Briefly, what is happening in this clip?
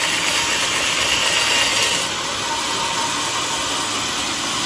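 Large sawmill band saw cutting through a teak log.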